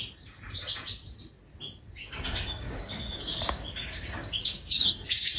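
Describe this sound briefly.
Black siskins chirping and twittering.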